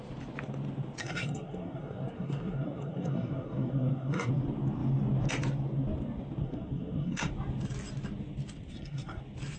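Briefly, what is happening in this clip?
Thin plastic packaging crinkling and tearing in repeated bursts as a resealable wrap pouch is opened and a cheese slice is peeled from its plastic film.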